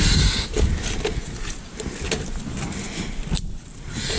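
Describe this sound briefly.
Uneven rumbling wind and handling noise on the microphone, with scattered clicks and crackles as thin kindling sticks are laid over burning paper in a metal fire pit.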